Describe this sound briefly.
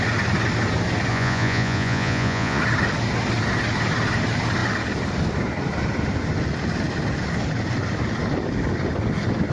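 Class 45 'Peak' diesel locomotive 45060 working hard on 'thrash'.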